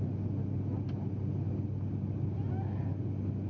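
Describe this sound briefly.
Cabin drone of an ATR 72-600's turboprop engines and propellers in flight, heard from a seat beside the propeller.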